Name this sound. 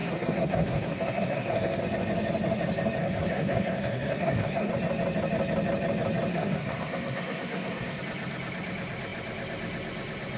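wood lathe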